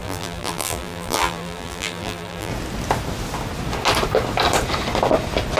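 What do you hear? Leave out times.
A keyboard's cardboard retail box being opened and its contents handled.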